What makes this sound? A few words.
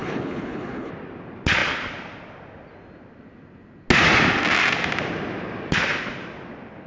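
firework cake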